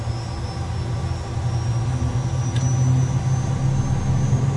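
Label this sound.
jet engine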